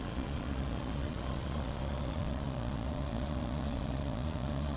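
Trane rooftop packaged unit running in cooling, its compressor and condenser fan making a steady drone with a faint steady hum tone in it.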